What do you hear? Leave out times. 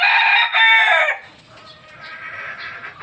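Rhode Island Red chicken clucking and calling: a run of short repeated notes early.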